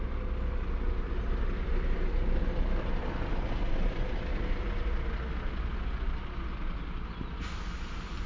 The Bin Men, Malvern Worcestershire, UK - The Bin Men
Every 2nd Thursday garden rubbish is collected by a special truck from large wheeled bins left out in the street.
West Midlands, England, United Kingdom, April 2021